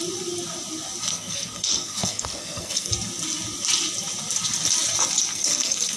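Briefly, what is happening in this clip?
Crushed ginger and garlic sizzling in hot oil in a kadhai.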